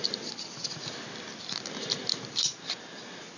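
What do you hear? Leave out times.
Plastic Transformers Voyager Class Megatron figure handled in the hands: faint small clicks and rubbing of its plastic parts.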